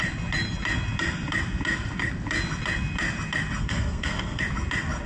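On-car brake lathe running and turning the brake rotor on the vehicle's hub, with a sharp, ringing metallic click about three times a second over a low hum.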